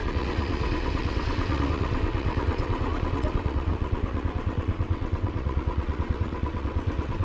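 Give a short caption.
Royal Enfield Classic 350's single-cylinder engine running steadily as the motorcycle is ridden, with an even, rhythmic exhaust beat.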